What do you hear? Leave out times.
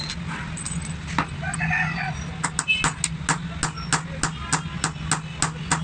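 Small hammer tapping a steel chasing punch into a copper tray while hand-engraving its pattern.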